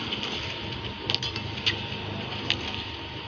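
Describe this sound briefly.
A badminton rally.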